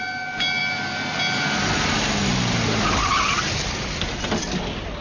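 A temple bell is struck about four times in quick succession, each strike ringing on in clear steady tones. From about halfway through, a vehicle's engine and road noise swell in and then ease off slightly near the end.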